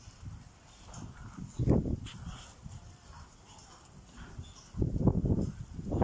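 A flock of young lambs moving about in a pen, with a louder burst of sound about two seconds in and louder, repeated sounds in the last second.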